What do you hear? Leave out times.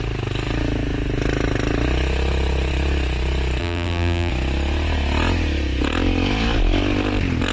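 Suzuki LT-Z 400 quad's single-cylinder four-stroke engine running under varying throttle, its pitch rising and falling with the riding.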